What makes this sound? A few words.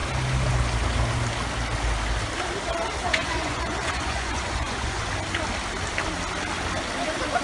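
stream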